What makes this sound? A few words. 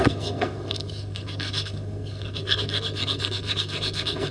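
sanding stick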